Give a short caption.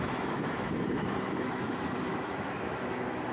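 Train of a wooden roller coaster, Luna Park's Scenic Railway, rumbling and clattering along its track.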